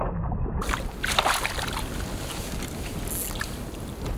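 Wind buffeting the microphone, a steady low rumble, with a few short scuffs and knocks about a second or two in.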